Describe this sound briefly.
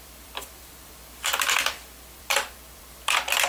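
Typing on a computer keyboard in bursts.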